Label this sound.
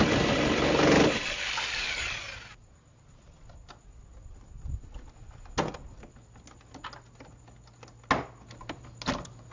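jigsaw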